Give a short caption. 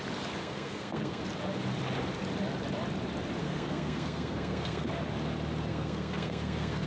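Outboard-powered center-console boats running through rough inlet waves, their engine drone over a steady wash of surf and spray, with wind on the microphone.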